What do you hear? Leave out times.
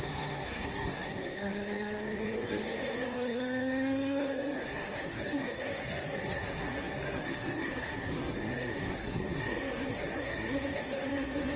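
Onboard sound of a Spire GT3 race car's engine running at a steady part throttle. Its pitch climbs slowly, with a few brief hitches at gear changes.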